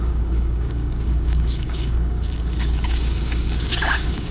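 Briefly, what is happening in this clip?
Trading cards being flipped and slid against one another in gloved hands: a continual run of light, scratchy clicks and rustles, over a steady low hum.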